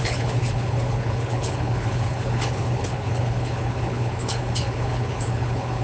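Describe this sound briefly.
A macaw bathing in a metal water bowl: scattered splashes and clinks of the bowl at irregular moments, over a steady low hum.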